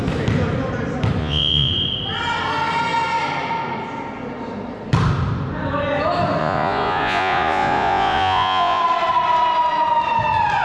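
Volleyball bouncing on a gym floor before a serve, a short referee's whistle blast about one and a half seconds in, then one sharp smack of a hand serving the ball about four and a half seconds in. Long drawn-out shouts from players and bench echo in the hall after the serve.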